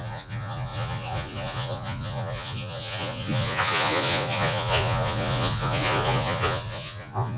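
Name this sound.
liquid pouring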